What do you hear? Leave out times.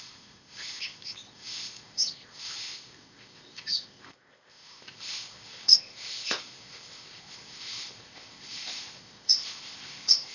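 Caged lovebirds chirping.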